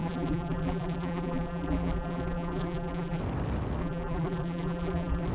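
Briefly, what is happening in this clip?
Piper Pawnee tow plane's piston engine running steadily in flight, mixed with wind rush, on its return after the glider tow.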